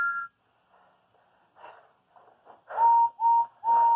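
Steam engine whistles. A two-note whistle cuts off about half a second in. After a pause, a lower single-note whistle gives two short toots and then a longer blast, heard through a TV speaker.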